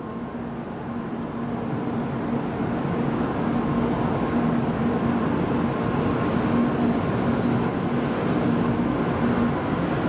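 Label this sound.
train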